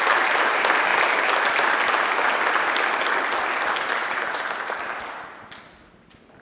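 Audience applauding, then dying away over the last couple of seconds.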